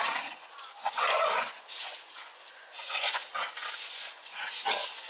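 Puppies and an adult dog making short vocal sounds while the puppies mob and jump on the adult in rough play. There are several brief bursts, the loudest about a second in.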